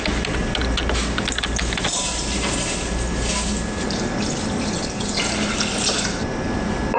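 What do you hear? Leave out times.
Kitchen sink work: a quick run of light clicks and knocks.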